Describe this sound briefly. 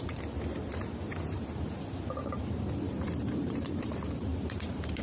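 Plastic food packaging being opened and handled: scattered faint crinkles and sharp clicks, a few at a time.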